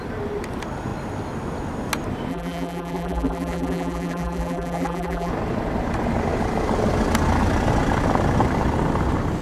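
A motor vehicle passing by, its noise swelling to its loudest about seven and a half seconds in and then fading.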